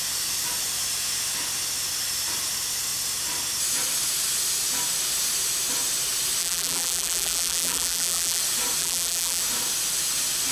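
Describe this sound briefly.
Steam hissing steadily from the front of a PKP Pt47 steam locomotive, around its cylinders, with a faint regular beat underneath.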